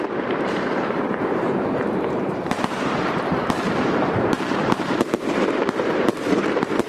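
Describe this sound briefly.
Many consumer fireworks and firecrackers going off at once: a continuous, dense crackle of rapid bangs and pops with no break.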